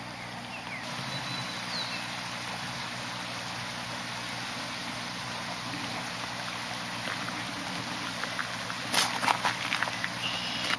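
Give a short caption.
Steady rush of shallow river water running over a rocky bed.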